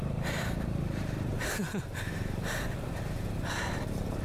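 KTM motorcycle engine running at low speed on a rough rocky track, with the rider's hard breathing puffing about once a second.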